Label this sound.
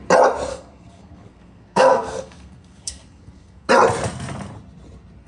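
dog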